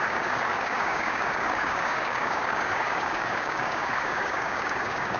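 Large audience applauding steadily, easing off slightly near the end.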